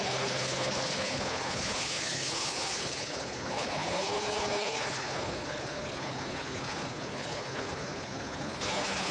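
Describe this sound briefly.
Chainsaw running up in a tree: a steady engine drone with hiss that shifts in level several times. Short rising and falling pitched calls sound over it now and then.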